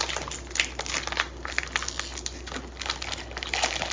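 Plastic snack packaging crinkling and crackling as it is handled and opened, in many faint, irregular crackles.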